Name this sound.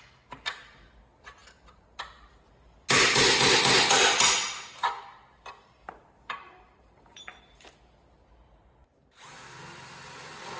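drill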